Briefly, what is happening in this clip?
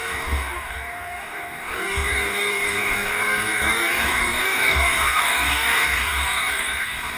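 KTM SX50 mini motocross bike's small two-stroke single-cylinder engine, heard close from the onboard camera, revving up and dropping back again and again as the throttle is opened and closed around the track. Low wind rumble on the microphone underneath.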